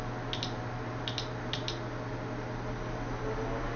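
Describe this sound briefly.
Computer mouse clicks, each a quick press-and-release double tick.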